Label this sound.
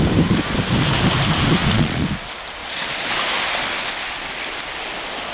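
waves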